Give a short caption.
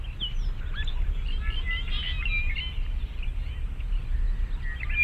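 Several birds chirping and singing: many short calls overlap throughout, over a steady low rumble.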